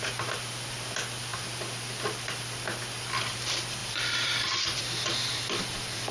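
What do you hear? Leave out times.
Scattered light clicks and taps of small plastic and metal RC truck parts being handled and fitted at the front axle and wheel.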